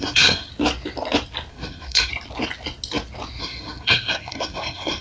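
Close-up chewing of hibachi shrimp, scallops and vegetables: irregular soft crunches and small mouth clicks at an uneven pace.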